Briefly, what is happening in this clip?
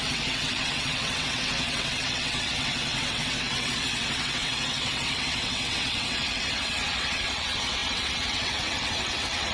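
Large band sawmill running steadily: its drive hums with a constant low drone while the band blade hisses as it cuts through a wadang log.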